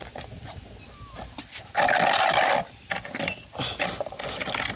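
Milk poured from a plastic bottle into a plastic feeding bowl, a continuous splashing pour, with puppies moving around it. A loud, harsh burst lasting under a second comes about two seconds in.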